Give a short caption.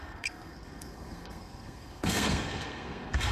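Fireworks display.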